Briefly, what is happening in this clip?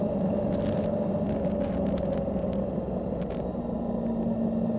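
Yamaha Tracer motorcycle engine running under way on a ride, with a rush of wind noise. The engine holds a steady pitch for most of the time, dips a little.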